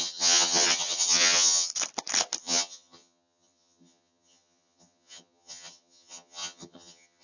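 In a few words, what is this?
card pack wrapper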